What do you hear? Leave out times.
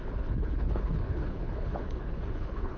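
Toyota 4Runner creeping down a dirt two-track, a steady low rumble of engine and tyres with a few light knocks.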